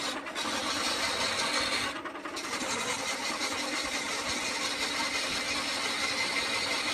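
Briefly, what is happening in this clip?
Belt-driven wood lathe spinning a coconut palm log while a long gouge cuts into it: a steady rough cutting noise over the lathe's hum.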